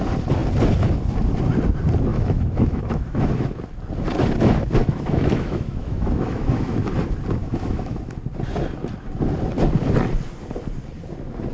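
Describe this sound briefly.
Wind rushing over the microphone during a fast run down a snow slope, mixed with edges scraping and hissing through chopped-up snow. It swells and fades in repeated surges.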